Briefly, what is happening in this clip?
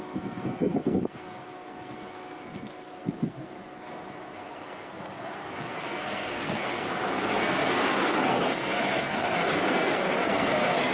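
Express passenger train running through the station at speed.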